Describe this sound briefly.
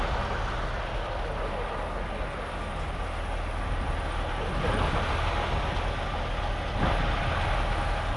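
Steady low engine rumble with outdoor background noise.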